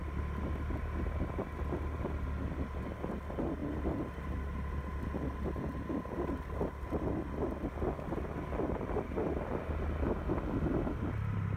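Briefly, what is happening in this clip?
Scooter engine running under way, heard from the bike itself, with wind rushing and crackling over the microphone and a steady high whine throughout.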